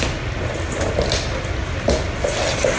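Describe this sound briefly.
Irregular clicks and knocks of a puppy's claws and a self-moving toy ball on a hardwood floor as the Old English Sheepdog puppy chases and pounces on the toy.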